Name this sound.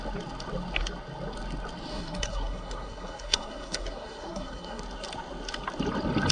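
scuba breathing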